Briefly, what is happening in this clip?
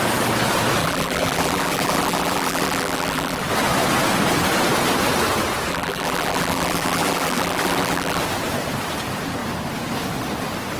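Rushing of sea water and wind, heard aboard a boat on open water.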